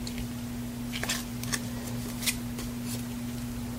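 Trading cards being handled and slid off a stack: a few faint, short flicks and swishes, over a steady low hum.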